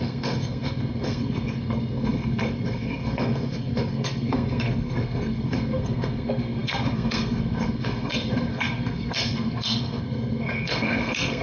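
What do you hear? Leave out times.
Eating sounds.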